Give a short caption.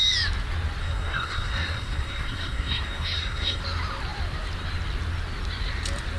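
A large flock of waterbirds calling.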